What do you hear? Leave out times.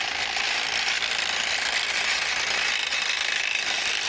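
A working scale-model wood chipper running and chipping branches: a steady, loud mechanical grinding and rattling.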